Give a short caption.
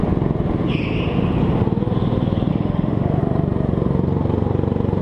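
Go-kart engine running hard, its note rising and falling as the throttle opens and closes through the corners, with brief high squeals from the tyres now and then.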